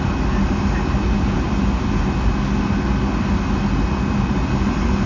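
Steady cabin noise inside a Boeing 757-200 on the ground after landing: an even rush with a steady low drone.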